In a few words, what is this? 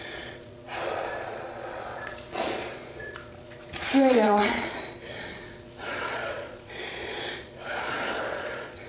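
breathing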